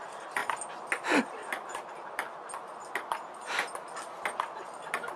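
Table-tennis ball clicking in a quick, irregular string of bounces and paddle hits. A short falling whine comes about a second in.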